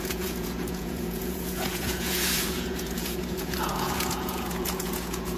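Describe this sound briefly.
Diamond-painting canvas unrolled from its tube, the canvas and its plastic cover film softly rustling and crinkling under the hands, with a steady low hum behind it.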